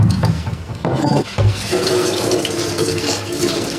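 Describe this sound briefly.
Kitchen tap running into a stainless steel sink while vegetables are rinsed in a plastic container under the stream.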